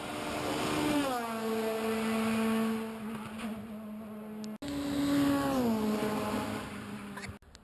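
Race car engines at high revs on a hill-climb course, heard as two separate passes split by an abrupt cut: in each the engine note drops in pitch and then holds steady and loud.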